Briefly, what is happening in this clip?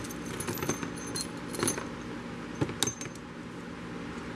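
Small metal parts and tools clinking and tapping at irregular intervals.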